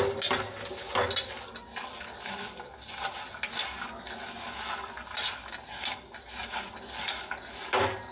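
Soaked raw peanuts being mixed with spice powder by hand in a steel pot: irregular clicking and rattling of the peanuts and fingers against the metal, with one louder knock about seven and a half seconds in.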